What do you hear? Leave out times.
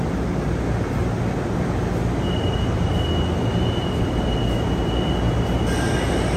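LRT-1 light rail train standing at the platform, its onboard equipment running with a steady low hum.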